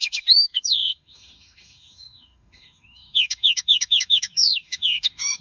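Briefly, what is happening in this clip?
Common linnet singing.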